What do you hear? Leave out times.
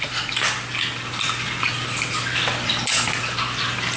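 Close-up wet eating sounds: lip smacks and sticky chewing of sauce-covered sausage, a run of short irregular clicks and smacks with a few louder ones.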